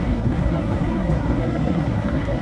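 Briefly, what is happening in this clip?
British Rail Class 08 diesel-electric shunter, its English Electric six-cylinder diesel idling steadily while the locomotive stands.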